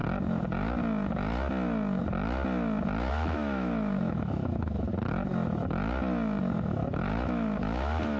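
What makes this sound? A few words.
motorcycle exhaust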